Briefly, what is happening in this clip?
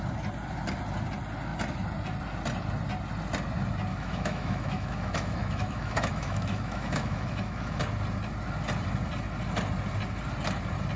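Tractor engine running steadily under load as it powers a New Holland small square baler.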